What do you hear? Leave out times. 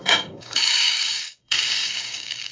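A sharp click.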